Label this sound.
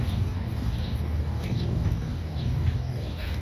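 birds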